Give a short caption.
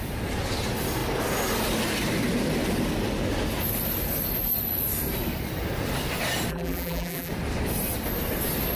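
Double-stack intermodal well cars rolling past close by.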